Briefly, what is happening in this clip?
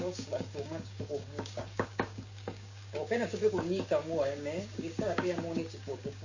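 Wooden spatula stirring and scraping chopped tomatoes and onions frying in a pan, with many quick clicks of the spatula against the pan over the sizzle. A steady low hum runs underneath.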